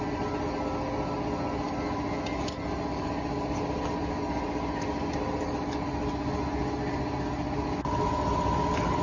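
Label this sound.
welder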